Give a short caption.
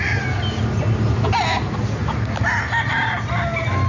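Gamecock roosters crowing again and again, several birds calling one after another and over each other, over a steady low rumble.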